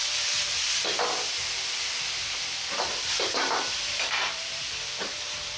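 Shrimp, taro and bok choy sizzling in a wok as they are stir-fried in oyster sauce, with a metal ladle scraping and clanking against the wok about seven times. The sizzle drops suddenly near the end.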